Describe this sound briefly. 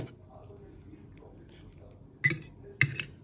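Metal fork clinking and scraping against a china plate while cutting through baked cannelloni: a few sharp clinks.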